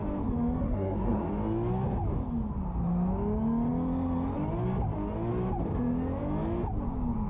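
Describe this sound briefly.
Drift car's engine at full effort on track.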